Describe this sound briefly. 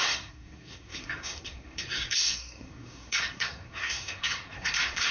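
Metal hardware being handled: scattered clicks and clinks as hex nuts and bolts are fitted to a steel table-leg bracket.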